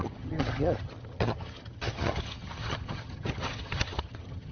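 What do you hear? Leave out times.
Irregular rustling, scraping and clicks of camping gear being handled, over a steady low rumble.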